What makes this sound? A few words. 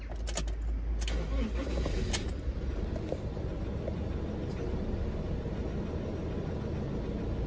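van engine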